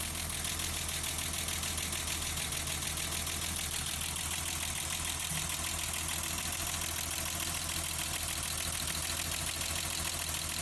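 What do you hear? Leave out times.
BMW M20B25 straight-six engine of a 1989 BMW 325i idling steadily.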